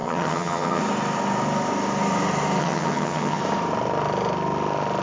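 Magimix Duo Plus XL centrifugal juicer running as apple is pushed down its feed tube and shredded, with a steady motor whine. It starts abruptly just after the beginning and cuts off suddenly just before the end.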